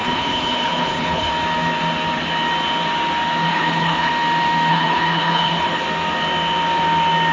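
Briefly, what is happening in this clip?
Pool pump's electric motor running on a solar pump controller.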